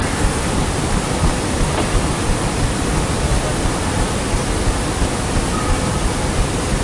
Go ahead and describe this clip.
Soundscapes > Nature
20250910 11h59 Gergueil North water spot (Q4)
Subject : Ambience recording from a water source in a northern field at Gergueil. Date YMD : 2025 September 10 starting 11h59 Location : Gergueil 21410 Bourgogne-Franche-Comte Côte-d'Or France Hardware : Zoom H2n XY mode. Weather : Processing : Trimmed and normalised in Audacity. Notes : 18min25 water drop sound, similar at 21h50 at 27min too 37min20. 27min11 wood/movement sound.